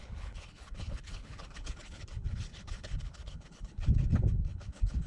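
Paintbrush scrubbing roof paint onto rough roof tiles and filler foam in repeated short strokes, with a brief low rumble about four seconds in.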